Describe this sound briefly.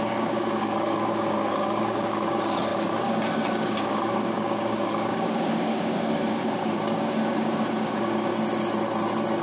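Diesel engines running steadily: a Sonalika DI60 tractor's four-cylinder engine idling and a JCB backhoe loader's engine working as it loads mud.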